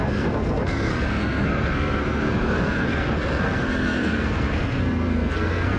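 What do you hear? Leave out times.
Can-Am Renegade ATV's V-twin engine running steadily while riding along a trail, its pitch wavering slightly as the throttle changes.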